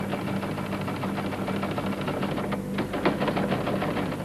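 Teleprinter clattering as it is typed on and prints: a fast, even run of mechanical clicks, with a brief break about three seconds in.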